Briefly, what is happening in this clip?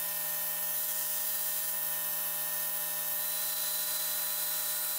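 Belt grinder running steadily with a motor hum and whine as steel is ground on the belt.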